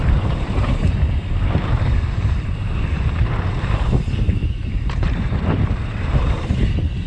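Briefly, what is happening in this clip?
Mountain bike descending a dirt trail, heard from a bike-mounted action camera: wind rushing over the microphone and the tyres rumbling on the dirt.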